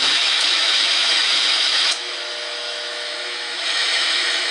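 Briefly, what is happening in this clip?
Static hiss from a Fisher-Price PXL 2000 TV's speaker, tuned to no station.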